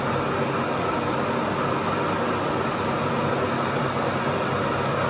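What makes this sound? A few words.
lathe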